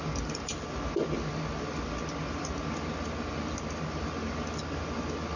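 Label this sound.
tape dispenser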